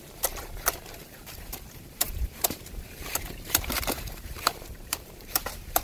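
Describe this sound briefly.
Irregular sharp clicks and cracks over a low rumble: coconuts being twisted and snapped off at the top of a coconut palm.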